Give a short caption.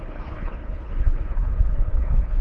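Boeing 787 Dreamliner's jet engines at takeoff thrust as it rolls, lifts off and climbs away.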